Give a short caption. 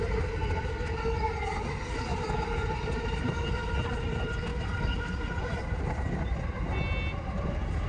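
E233 series electric train running, heard from inside the driver's cab.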